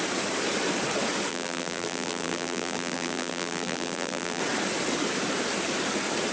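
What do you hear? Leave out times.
Fast mountain stream rushing over rocks: a steady, unbroken rush of water.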